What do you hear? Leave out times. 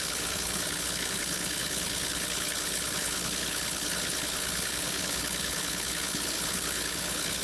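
Nissan TD42 4.2-litre inline-six diesel idling steadily.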